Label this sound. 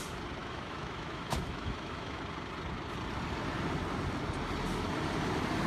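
fire engine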